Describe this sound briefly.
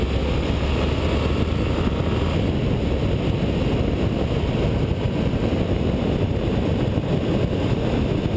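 Steady wind rush over a motorcycle-mounted camera, mixed with a Honda ST1300's V4 engine running at road speed.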